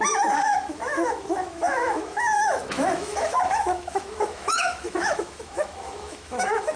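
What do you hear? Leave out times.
A litter of two-week-old hovawart puppies whimpering and squeaking, many short, wavering whines overlapping one another throughout, with a few sharp clicks among them.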